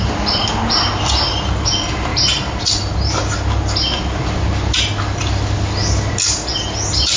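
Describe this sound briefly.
Spoon and chopsticks clinking against a ceramic rice bowl during a meal.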